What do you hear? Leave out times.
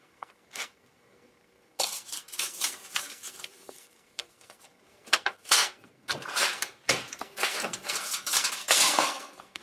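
Small steel press dies and a hand tool clinking and rattling against the snap press and the bench as its die sets are changed. The clatter comes in two long spells separated by a quieter pause.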